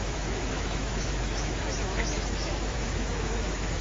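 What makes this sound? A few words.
bird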